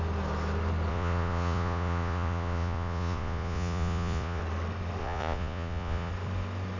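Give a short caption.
Backhoe loader's diesel engine running steadily.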